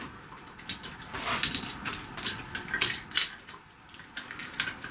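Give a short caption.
Packaging being handled and pulled at, in irregular bursts of rustling and crinkling with short pauses between.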